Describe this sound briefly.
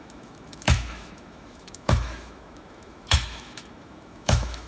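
Hatchet chopping into a thin standing tree trunk near its base.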